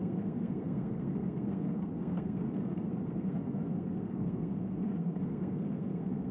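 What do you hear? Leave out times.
Airbus A340-600's four Rolls-Royce Trent 500 turbofans spooling up to takeoff thrust, heard from the cabin over the wing.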